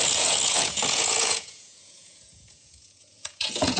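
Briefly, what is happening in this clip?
Electric hand mixer running.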